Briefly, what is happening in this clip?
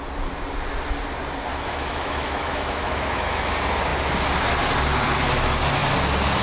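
Tram running.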